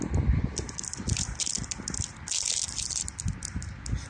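Crinkling and crackling of a thin plastic blind-bag toy packet being torn open and handled by a gloved hand, in quick irregular bursts, loudest about two and a half seconds in.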